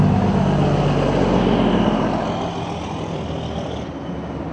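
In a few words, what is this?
semi truck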